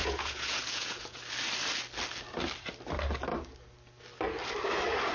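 Thin foam and plastic packaging wrap crinkling as it is handled and pulled off the units, in irregular rustling spurts. It goes almost quiet about four seconds in, then a sharp click and more crinkling.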